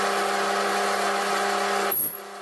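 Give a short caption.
Metal lathe running steadily, its motor and gearing giving a constant hum with several fixed tones.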